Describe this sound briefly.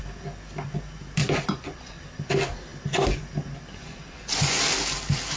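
Kitchen knife slicing red potatoes into chips on a plastic chopping board: irregular knocks of the blade through the potato onto the board.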